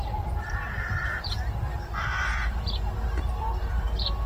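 A crow cawing twice, a fainter drawn-out call about half a second in and a louder call around two seconds in, with a few faint small-bird chirps. A low rumble of wind on the microphone runs underneath.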